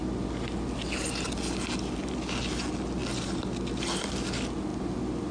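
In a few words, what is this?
trading cards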